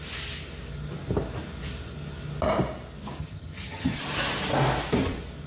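Dishes and a metal pot clinking and knocking on a table as food is handled and served: one sharp knock about two and a half seconds in and a few lighter clinks around it.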